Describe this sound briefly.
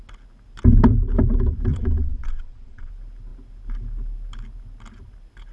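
A monofilament cast net is hauled out of the water into the kayak.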